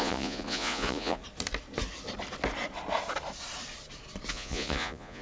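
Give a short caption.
Cardboard box flaps being opened and paper instruction booklets lifted out by hand: irregular rustling and scraping of card and paper, with a few sharp taps.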